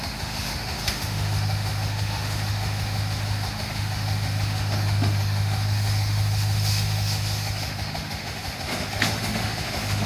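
Mini excavator's diesel engine running steadily as it digs soil and brick rubble and loads a three-wheeled truck, the hum easing briefly twice. A few sharp clanks sound over it.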